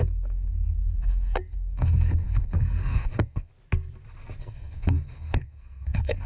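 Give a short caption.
Low steady rumble of wind and water aboard a small outboard-powered fishing boat, with gusts of hiss. About nine sharp knocks and clacks of handled gear are scattered through it.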